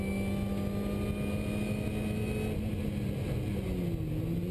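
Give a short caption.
Supercharged Opel Speedster engine heard from inside the cabin under hard acceleration: the revs climb and drop sharply at each gear change.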